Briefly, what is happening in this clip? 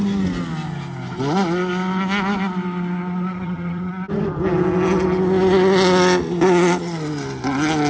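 Off-road race car engines revving hard as several cars go by one after another, the engine pitch dropping away after each pass.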